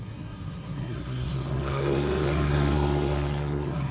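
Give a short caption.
Racing go-kart engine growing louder and rising in pitch as a kart comes by.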